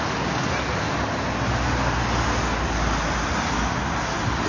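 Steady road traffic noise, an even hiss with a low rumble underneath and no distinct events.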